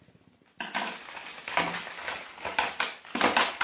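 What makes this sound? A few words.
plastic bag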